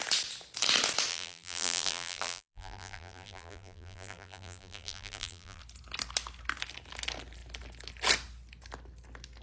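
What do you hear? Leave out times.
Crunchy slime packed with beads and crunchy bits being squeezed, stretched and poked by hand.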